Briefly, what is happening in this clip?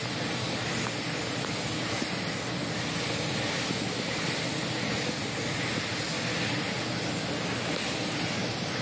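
Compressed-air hiss of a gravity-feed paint spray gun atomising orange paint, running steadily as the base coat is laid onto a motorcycle fuel tank.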